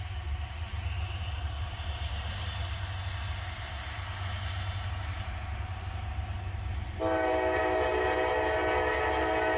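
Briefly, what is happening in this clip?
Norfolk Southern coal train passing.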